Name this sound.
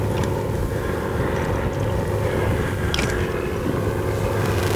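boat engine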